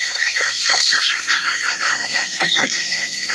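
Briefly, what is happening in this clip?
Savanna morning ambience: birds chirping and whistling in short high notes over a steady high-pitched background chorus, with a few sharp clicks.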